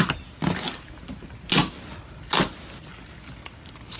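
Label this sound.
slime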